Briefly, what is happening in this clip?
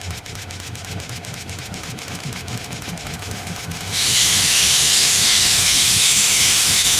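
Steam locomotive C58 363 approaching with quick, regular exhaust beats.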